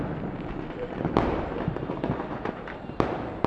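Firecrackers bursting: several sharp bangs at irregular intervals, the loudest about one and three seconds in, over a steady noisy background.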